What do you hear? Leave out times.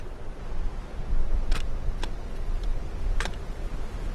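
Loose scree rocks clinking sharply under someone's footsteps and walking pole on a rock slope, about seven irregular clicks, over a low rumble of wind on the microphone.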